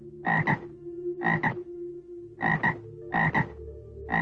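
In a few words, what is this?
animal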